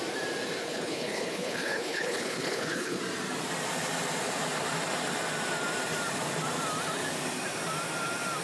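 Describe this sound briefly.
Steady rush of airflow over a Glasflügel Mosquito 303 sailplane's cockpit in flight.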